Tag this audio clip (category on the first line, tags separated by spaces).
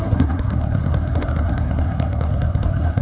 Sound effects > Vehicles
Classic Honda